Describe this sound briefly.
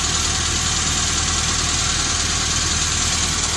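Truck engine idling steadily, an even low hum without change.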